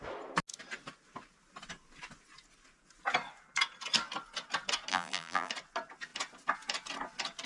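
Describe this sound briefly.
Steel being handled at a hydraulic shop press fitted with a press-brake die while a flat steel strip is set and bent to 90 degrees: scattered metal clicks, knocks and a few short scrapes.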